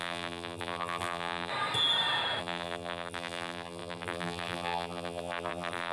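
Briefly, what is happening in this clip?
Volleyballs being served and hit in a large indoor sports hall, repeated thuds over a steady hubbub of player and spectator voices, with a few brief high squeaks.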